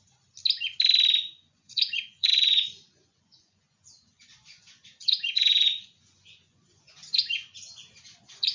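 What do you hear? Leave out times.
A caged female prenjak giving loud, sharp chirps in clusters, with short gaps between bursts.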